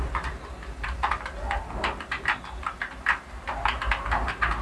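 Computer keyboard being typed on: quick irregular key clicks, several a second, in short runs with brief pauses.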